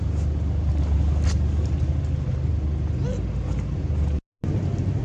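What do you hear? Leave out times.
Steady low rumble of a nearby motor-vehicle engine, with a few faint clicks.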